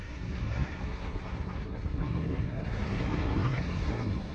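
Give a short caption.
Wind buffeting the microphone with a loud, steady rumble during a downhill ski run, over the hiss and scrape of skis sliding on packed, groomed snow, surging now and then.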